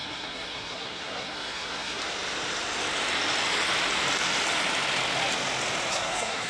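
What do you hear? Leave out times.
Jet engines of an Airbus A330 twin-jet airliner running loud as it rolls along the runway at speed.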